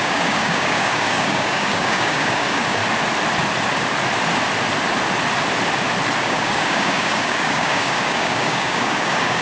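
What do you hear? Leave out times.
Steady rush of flowing water.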